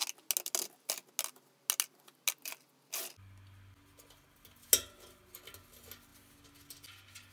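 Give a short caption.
Small steel bicycle-hub parts (loose ball bearings, cone, locknut and sprocket) clicking and clinking as they are handled and taken apart.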